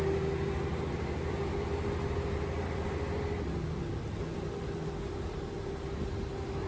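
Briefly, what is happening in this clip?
Liaz ML diesel engine of a 1984 Karosa LC736.00 bus running steadily on the road, heard from inside the passenger cabin with road and tyre noise.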